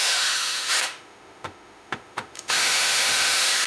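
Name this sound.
electric screwdriver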